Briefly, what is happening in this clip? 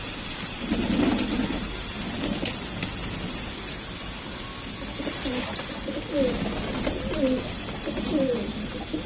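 Domestic pigeons cooing: many low, repeated falling coos from several birds, over a steady hiss of rain.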